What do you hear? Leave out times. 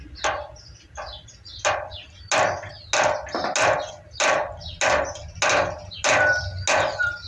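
A long series of short, sharp clicks.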